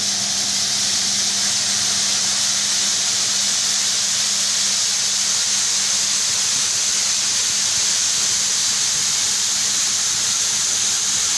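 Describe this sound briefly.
Berényi S-800 seed cleaning machine running with barley.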